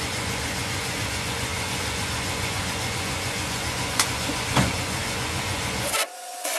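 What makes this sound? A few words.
tractor engine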